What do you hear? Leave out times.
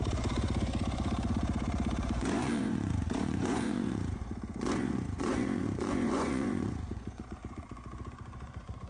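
2015 Yamaha YZ450F's fuel-injected single-cylinder four-stroke engine idling steadily.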